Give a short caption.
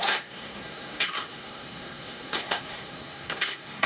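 Ground pork sizzling in a wok over a gas burner.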